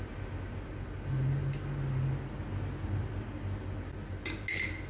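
Metal spoon clinking against a small glass bowl: a faint click about one and a half seconds in, then a few sharp clinks near the end, over a low steady hum.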